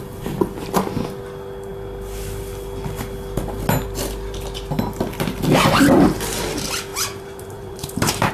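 A Doberman snapping food from a person's fingers and chewing, with several sharp jaw clicks and a louder, noisier sound a little past the middle.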